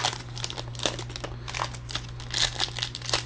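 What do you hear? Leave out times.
Foil wrappers of Panini Select trading-card packs crinkling and tearing as the packs are ripped open by hand, in repeated irregular bursts.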